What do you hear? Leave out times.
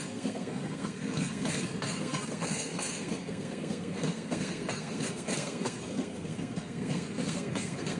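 Passenger coaches speeding past close by, their wheels clattering over the rail joints in a dense run of clicks.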